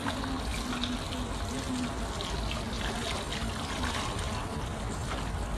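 Water from a salon shampoo basin's handheld hose running over long hair and trickling and splashing into the basin, with scattered small splashes and drips.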